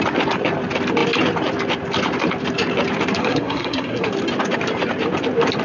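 Soft, irregular wet clicks and squishes of fingers mixing rice and fish curry on a steel plate, over a faint steady hum.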